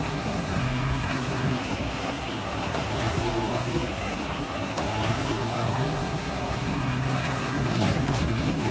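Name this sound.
truck engine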